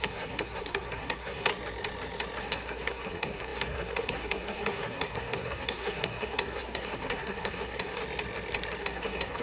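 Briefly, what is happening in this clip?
Small steam engine running fast on steam from the boiler, beating rapidly and evenly.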